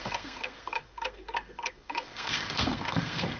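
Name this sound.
clock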